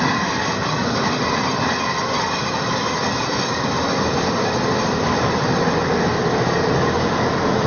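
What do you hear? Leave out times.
Train of Cravens passenger coaches rolling past close by: a steady rumble and clatter of wheels on the rails.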